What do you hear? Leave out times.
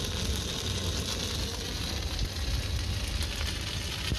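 Steady, even hiss of rain falling on the lake.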